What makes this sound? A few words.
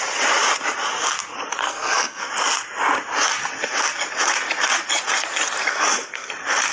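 ice chewing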